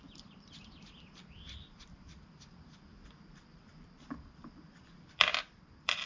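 Small metal nuts, washers and a bolt being handled by hand: a few faint clicks, then two brief rattles about five and a half seconds in, half a second apart.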